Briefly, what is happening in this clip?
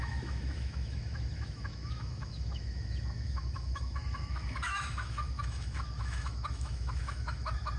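Chickens clucking and calling, with six short, sharp, loud calls spread through and softer wavering calls between them, over a steady low hum.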